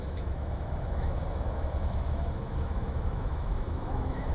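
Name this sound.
dog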